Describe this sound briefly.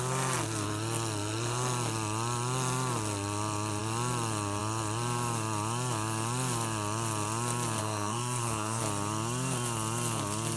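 KAAZ URP260AL-TB26 brush cutter's 25cc engine running at high revs while cutting grass.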